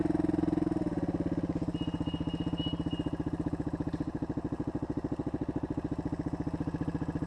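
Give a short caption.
Suzuki DR dual-sport motorcycle's single-cylinder engine running under way on a dirt trail, heard close up from the bike, its revs rising and falling.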